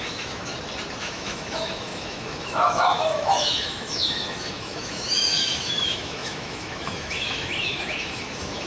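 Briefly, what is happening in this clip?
Small birds chirping on and off over a steady outdoor hiss.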